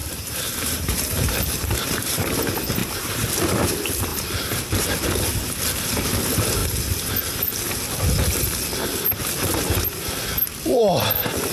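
Mountain bike descending a wet, muddy trail: a steady clatter of many small clicks and knocks from the bike's chain and parts over rough ground, with a low rumble of the tyres.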